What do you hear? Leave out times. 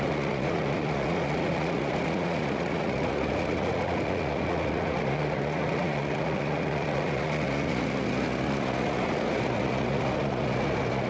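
Ducati M900 Monster's air-cooled L-twin engine running under way, its pitch stepping up and down several times with the throttle. A thick rush of wind noise on the microphone lies over it, and the whole is loud.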